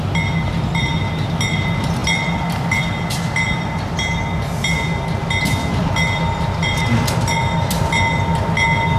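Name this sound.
diesel locomotive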